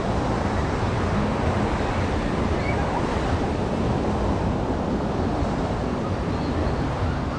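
Steady wash of surf on a sandy beach, with wind rumbling on the microphone.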